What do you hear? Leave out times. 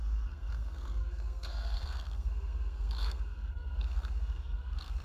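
Short, irregular scraping and rubbing noises as the opened smartphone is handled and turned over, over a steady low hum.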